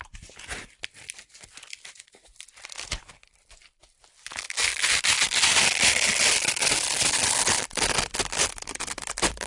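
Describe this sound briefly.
Hook-and-loop (Velcro) circles being peeled apart right at the microphone: a dense, crunchy crackling rip.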